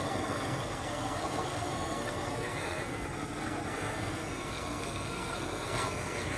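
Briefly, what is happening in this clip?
Handheld gas soldering torch burning with a steady rushing hiss as copper elbow fittings are heated and soldered. A faint whistling tone in it changes pitch a few times as the flame is moved.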